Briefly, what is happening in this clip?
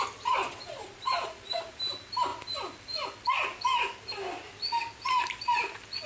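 A dog whining.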